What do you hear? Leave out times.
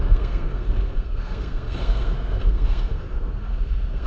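Wind buffeting the microphone over choppy sea water sloshing against a stand-up paddleboard, a steady rushing noise with a heavy low rumble.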